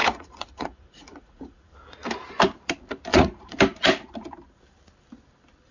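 Handling of a Bosch Tassimo pod coffee machine: a glass mug set on its plastic drip tray and the machine's parts clicked and knocked, a run of a dozen or so separate sharp clicks with the loudest ones a little past halfway.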